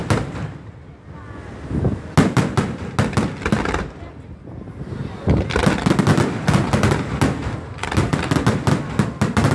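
Fireworks display: aerial shells bursting in rapid volleys of sharp bangs, with short lulls about a second in and again around four seconds, then a dense, continuous barrage from about five and a half seconds on.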